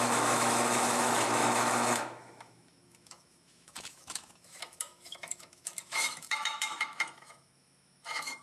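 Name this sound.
hammer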